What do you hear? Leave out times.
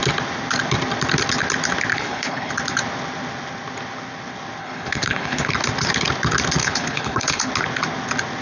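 Typing on a computer keyboard.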